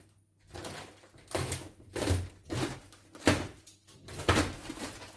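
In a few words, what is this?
plastic packaging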